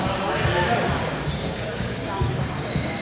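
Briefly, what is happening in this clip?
A basketball bouncing on a hardwood gym floor, a series of single thuds, under the talk of players and spectators.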